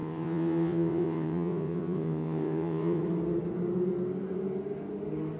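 Several Superstox oval racing cars running round the track together, their engines overlapping, with pitches rising and falling as the cars pass through the bend.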